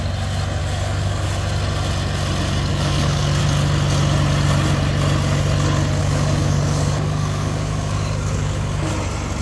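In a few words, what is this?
tractor engine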